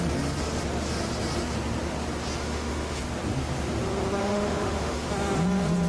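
A flying insect buzzing near the flowers, its pitch wavering up and down. The buzz is loudest at the start and again near the end.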